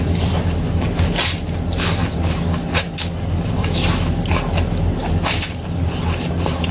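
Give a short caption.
Close-miked eating of a whole octopus: wet lip smacks, sucking and bites on the tentacles in irregular clicks, a few sharper than the rest, over a steady low hum.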